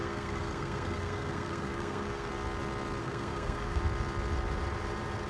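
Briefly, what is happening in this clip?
Car engine running while driving, heard from inside the car.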